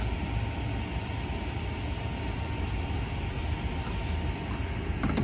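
Steady outdoor background noise, a low rumble with hiss, with a few faint clicks and a short sharp knock near the end.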